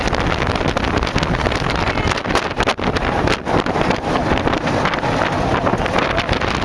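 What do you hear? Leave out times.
Loud wind rushing over the microphone of a camera carried on the Magnum XL-200 steel roller coaster as the train runs at speed, mixed with the rumble of the train on its track.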